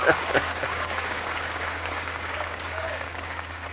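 Stand-up comedy audience applauding a punchline: a steady wash of clapping at an even level.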